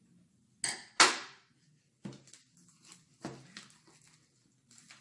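A metal spoon and a plastic bowl of half-made slime being handled: a few sharp clicks and knocks, the loudest a pair about a second in, with quieter handling noise as the slime is scooped out by hand.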